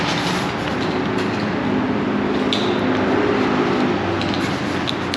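Climbing rope running under load through a Prusik hitch and carabiners as the capture is released and the load is let ride, over a steady rumble, with a few sharp metal clicks of carabiners near the end.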